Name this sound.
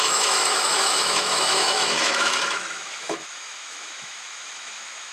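drill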